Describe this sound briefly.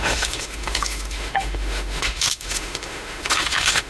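Hatchet splitting kindling on a wooden chopping block.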